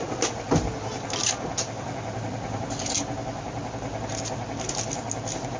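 Several sharp clicks or taps in the first second and a half and one faint one about three seconds in, over a steady low background hum.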